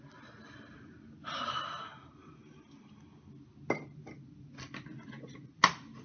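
A woman's breathy exhale lasting under a second, followed by a few sharp clicks and taps, the loudest near the end.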